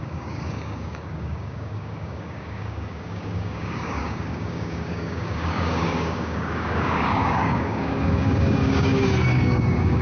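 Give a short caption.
Road traffic: cars passing one after another on a main road, with a steady low rumble under them.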